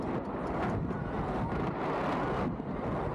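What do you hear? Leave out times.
Fireworks display going off: dense, overlapping bangs and crackles merging into a continuous loud rumble.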